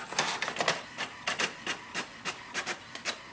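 HP Smart Tank 720 inkjet printer printing a page: its paper feed and print head mechanism running with a series of sharp clicks that settle into a regular beat of several a second.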